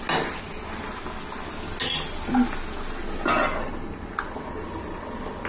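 Chicken masala sizzling in an aluminium pot while a spoon stirs and scrapes it, with a few sharp metal clanks of spoon and lid against the pot as a steel lid is set on to cover it.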